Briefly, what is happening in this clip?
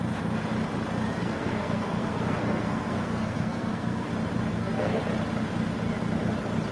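Class 156 diesel multiple unit's underfloor engine idling steadily, a low even drone that holds through.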